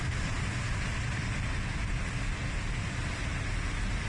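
Small sea waves breaking and washing on the shore in a steady hiss, with an irregular low rumble of wind on the microphone.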